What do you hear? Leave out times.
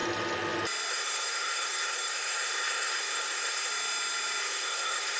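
Metal lathe running steadily with a high gear whine while a parting tool cuts off a small brass piece.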